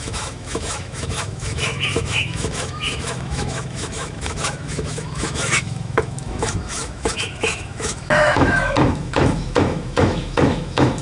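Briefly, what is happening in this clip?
Cleaver chopping raw pork into mince on a thick wooden chopping board.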